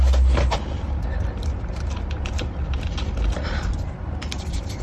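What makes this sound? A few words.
wire handling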